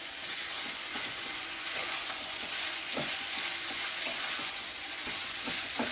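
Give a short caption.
Fried rice with lamb sizzling in a nonstick wok while a wooden spatula stirs and tosses it, with a few scrapes and taps of the spatula against the pan.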